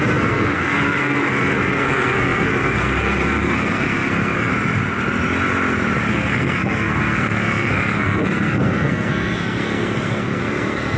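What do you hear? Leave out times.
Highway traffic driving past close by: loaded diesel goods trucks, a motorcycle and smaller vehicles, their engine notes slowly rising and falling as each one passes, over steady tyre noise.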